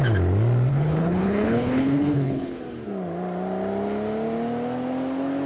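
Car engine accelerating hard: the revs climb, drop sharply at a gear change about two seconds in, then climb again more slowly in the next gear.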